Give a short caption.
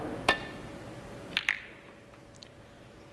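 Snooker break-off.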